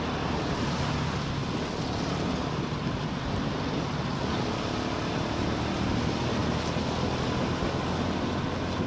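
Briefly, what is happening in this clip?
Motorcycle engine running under way, its note shifting up and down as the bike speeds up, over a steady hiss of tyres spraying water on a rain-soaked road.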